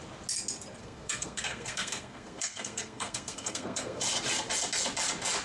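Ratchet socket wrench clicking in short runs as 8 mm nuts are tightened on a metal hose reel frame, with a few sharper metal clicks among them. The clicks come more thickly from about four seconds in.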